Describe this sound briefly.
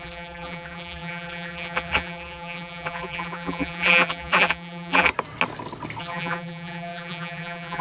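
Small tabletop water fountain bubbling and trickling steadily as its water runs over a stone into the basin.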